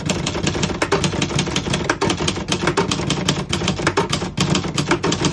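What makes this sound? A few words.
typewriter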